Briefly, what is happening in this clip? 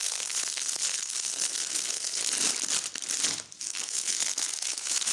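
Plastic packaging bag crinkling as it is handled and pulled open by hand.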